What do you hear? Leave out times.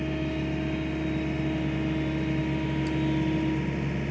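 Skid loader engine running steadily, with a whine that comes and goes as the hydraulic loader arms and pallet forks are worked.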